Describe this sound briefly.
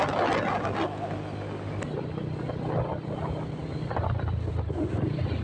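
Motorcycle engine running as the bike is ridden, a steady low drone over road noise.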